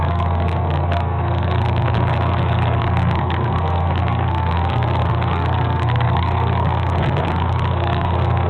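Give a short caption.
Motor scooter engine running at a steady cruising speed during a ride, a constant, even engine hum with no rises or falls in pitch.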